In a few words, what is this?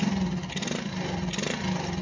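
motorcycle engine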